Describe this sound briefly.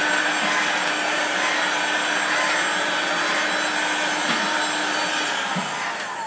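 Electric heat gun running steadily and faintly, a fan whir with a low hum, blown over freshly poured epoxy resin varnish to warm it so it thins, levels out and its bubbles burst.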